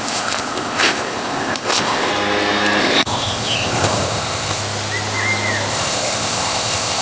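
Light propeller plane's engine droning overhead, a Cessna by the video's account. A few sharp handling knocks come first as the engine note grows louder, then the sound changes abruptly to a steady low drone with a couple of short bird chirps.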